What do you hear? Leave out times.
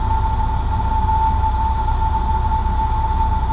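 Cessna 150J's Continental O-200 four-cylinder engine and propeller running steadily, heard inside the cabin as a constant drone. A steady high-pitched tone runs through it.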